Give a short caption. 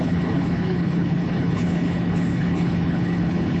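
Cabin noise of a twin-engine jet airliner heard from a window seat beside the wing.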